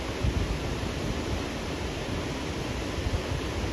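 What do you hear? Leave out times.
Steady rush of flowing water, a river or waterfall, with low uneven rumbling underneath.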